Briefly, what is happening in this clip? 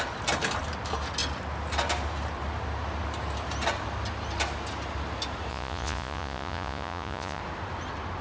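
A Thomas 103 skid steer being hoisted on lifting chains: the chains clink and the machine's steel body knocks, over the steady low drone of an engine.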